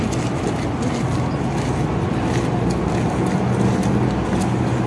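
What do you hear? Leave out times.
Road traffic: vehicle engines running with a steady low hum over tyre and road noise.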